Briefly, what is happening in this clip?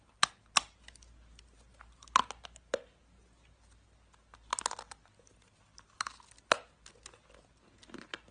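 Hard chalk being bitten and chewed close to the microphone: irregular, sharp crunches and snaps as pieces break off between the teeth and are ground in the mouth.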